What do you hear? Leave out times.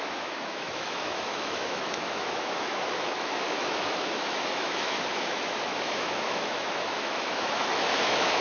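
Ocean surf breaking on a beach.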